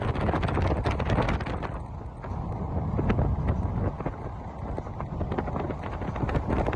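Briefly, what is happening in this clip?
Car driving along the road, heard from inside the cabin.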